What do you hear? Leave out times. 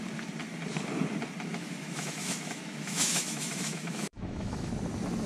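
Gas camp stove burning under a foil pan of simmering sukiyaki broth: a steady rushing hiss.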